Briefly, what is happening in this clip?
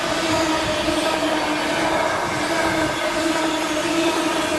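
Container wagons of an intermodal freight train rolling past at speed.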